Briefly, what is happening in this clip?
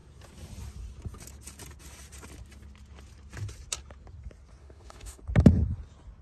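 Handling noise from work on a car seat.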